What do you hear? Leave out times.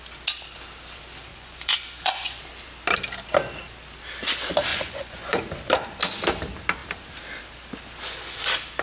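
A grey plastic eight-tower distributor cap being worked by hand onto a small-block Chevy points distributor: irregular sharp clicks, taps and knocks of hard plastic against the metal housing, with short rubbing and handling noises between them. The fit is stubborn, a lot harder than it needed to be.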